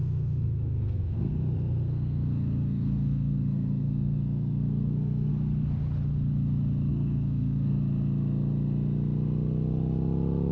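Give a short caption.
Harley-Davidson V-twin motorcycle engine under way, loud and close.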